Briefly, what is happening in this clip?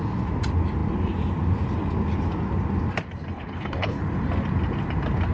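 Airliner cabin noise in flight: a loud, steady drone of engine and airflow.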